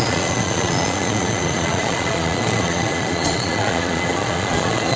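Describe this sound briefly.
Passenger train rolling slowly out of a station, heard from aboard: a steady rumble of wheels on the track.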